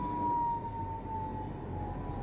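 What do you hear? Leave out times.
Toyohashi Railroad T1000 low-floor tram running on street track, heard from the cab.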